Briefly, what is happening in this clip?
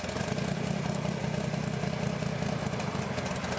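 AC Cobra's V8 running at low speed through its side-exit exhaust pipes as the car is driven off.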